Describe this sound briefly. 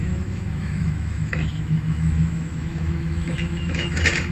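Open-air ambience: a steady low rumble with a few short bird calls.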